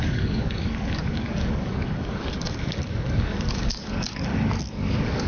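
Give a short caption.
Wind rumbling on the microphone and road noise from a bicycle riding along a concrete road, with a few brief clicks.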